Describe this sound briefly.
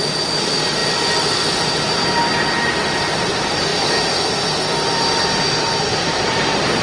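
Boeing 777-200ER airliner's twin jet engines at takeoff thrust.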